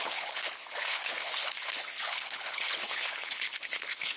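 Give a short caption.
Water splashing and sloshing as a person wades in boots through shallow water, with many small splashes and drips.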